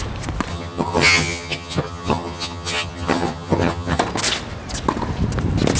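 Tennis rally on a hard court: sharp pops of racket strings striking the ball and ball bounces, mixed with quick footsteps and shoe scuffs on the court surface.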